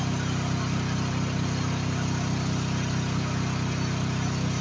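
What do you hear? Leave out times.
Groundhog KH14G mini excavator's engine idling steadily, left running with the machine parked.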